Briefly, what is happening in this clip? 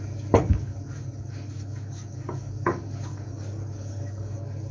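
Wooden rolling pin rolling out cracker dough on a floured silicone mat.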